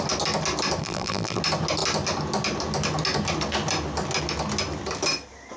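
Turret milling machine's spindle running, turning a keyless drill chuck with a dowel pin in it against a dial test indicator while its runout is checked: a steady low hum with a rapid, even ticking clatter. The machine is switched off about five seconds in and the sound stops suddenly.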